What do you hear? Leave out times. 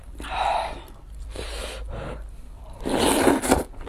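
A person eating a spicy maocai hot pot close to the microphone.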